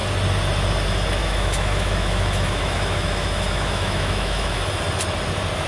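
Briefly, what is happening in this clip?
Cessna Grand Caravan's Pratt & Whitney PT6A turboprop engine and propeller running steadily while the aircraft taxis, heard from inside the cockpit as a loud, even drone with a low hum underneath.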